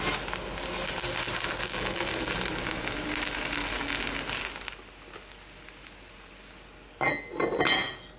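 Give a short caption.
Rice sizzling faintly in a hot cast iron pot.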